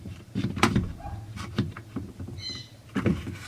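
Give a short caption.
Long pliers clicking and scraping against the plastic chassis of a Husqvarna 455 Rancher chainsaw as the rubber fuel line is worked out through it, with irregular knocks and two short squeaks.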